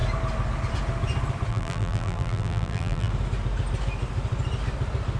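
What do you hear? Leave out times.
Motorcycle riding slowly through traffic on a wet road: a steady engine note under heavy wind rumble on the camera microphone, with semi-trucks' diesel engines running alongside.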